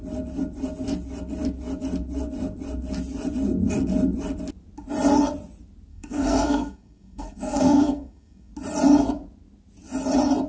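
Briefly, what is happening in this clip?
Hand file rasping on a small steel piece being cut into a new padlock key. Faint clicks of the lock's metal parts being handled come first.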